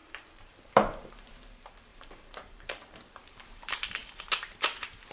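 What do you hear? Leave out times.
Eggs frying in oil in a pan with a quiet, steady sizzle.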